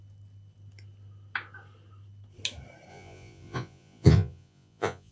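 A few sharp clicks and taps from tweezers and small tools handled on a circuit board, the loudest about four seconds in. One, near the middle, rings on briefly.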